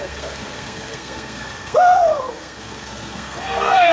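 A man whooping "woo!", one loud rising-then-falling call about halfway through and another starting near the end, over a steady background hiss.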